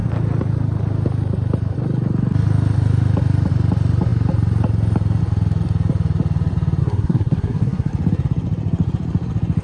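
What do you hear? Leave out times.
Royal Enfield Classic 350's single-cylinder engine running under way through an aftermarket exhaust, a deep bassy thumping note that rises and falls with the throttle.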